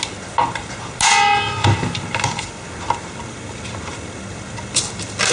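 Plastic clicks and knocks of 18650 lithium-ion cells being handled and pushed into the slots of a LiitoKala Lii-500 battery charger. The loudest is a sharp click about a second in with a short ringing tail, followed by a few lighter ticks, and more small clicks near the end.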